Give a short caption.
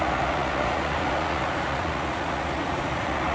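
Steady hiss of steam escaping from a standing steam locomotive.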